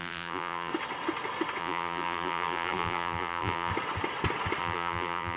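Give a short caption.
Old two-wheel hand tractor's single-cylinder diesel engine being coaxed to life after refusing to start.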